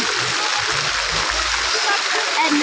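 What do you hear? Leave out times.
Steady wash of water noise with faint distant voices in the background.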